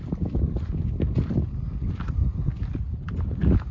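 Footsteps on a dry dirt trail, an irregular run of scuffs and knocks, over low rumbling wind on the microphone.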